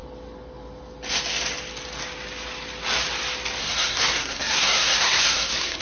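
Clear plastic shower cap crinkling and rustling as it is pulled over wet, mask-coated hair, starting about half a second in and loudest near the end.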